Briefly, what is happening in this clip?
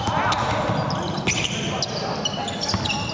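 Live court sound of a basketball scrimmage in a large, echoing hall: a basketball dribbling on a hardwood floor, sneakers squeaking in quick bursts, and players calling out.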